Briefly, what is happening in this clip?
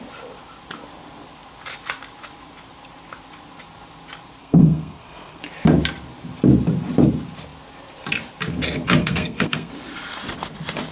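Laminated wooden blocks and bar clamps handled on a bench: scattered knocks and rubs of wood on wood.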